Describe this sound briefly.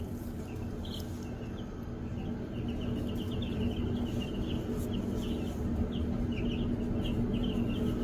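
A brood of Easter Egger chicks peeping.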